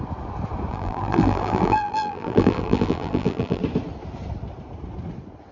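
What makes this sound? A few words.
train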